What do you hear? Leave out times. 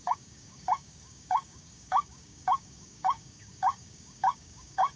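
White-breasted waterhen's call.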